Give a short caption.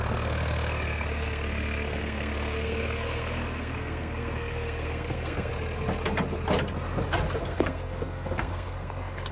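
JCB 3DX backhoe loader's diesel engine running, growing louder and heavier at times as the hydraulic arm and buckets are worked, with a few short clanks.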